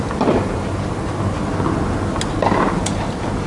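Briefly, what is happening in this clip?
Tennis ball being struck by rackets and bouncing on the court during play.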